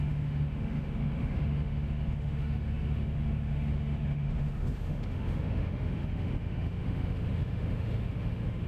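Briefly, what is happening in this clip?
Scania coach's engine and road noise heard from inside the cabin near the rear: a loud, steady low drone with a constant engine note.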